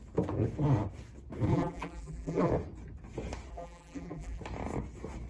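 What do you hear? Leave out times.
Hands rubbing and smoothing self-adhesive wood-grain contact paper down onto a metal tree collar, in faint, irregular strokes with a few louder swipes, working out wrinkles along the seam.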